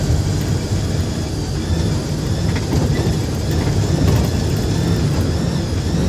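Steady engine and road noise of a moving bus, heard from inside the cabin.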